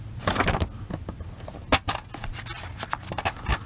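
Handling noises: a folded paper booklet rustling about half a second in, then a string of sharp clicks and taps from a plastic DVD case being handled and closed.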